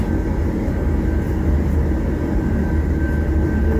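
Steady low machine hum with faint, thin whining tones from the clay printer's stepper motors as the print head starts to move.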